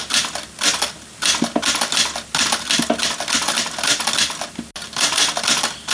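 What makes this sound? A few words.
clicking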